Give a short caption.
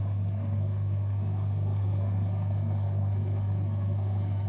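Maytag Heritage top-load washing machine running with a steady motor hum.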